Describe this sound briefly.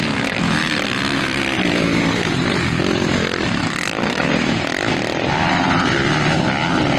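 Motocross dirt bike engines revving hard and backing off again and again, the pitch rising and falling as the bikes accelerate, jump and corner.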